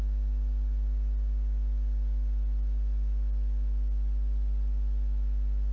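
A steady, unchanging low electrical hum with a buzzy edge, typical of mains hum in the recording.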